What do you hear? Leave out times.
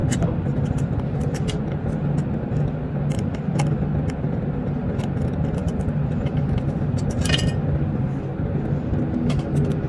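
Razor blade scraping old gasket material off the crankcase's cylinder-base surface of a 110cc engine.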